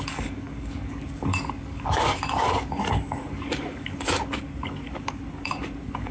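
Close-up chewing of cauliflower rice: soft wet mouth sounds and small crunches, busiest about two to three seconds in. Now and then a light click of chopsticks against a porcelain bowl, over a faint steady hum.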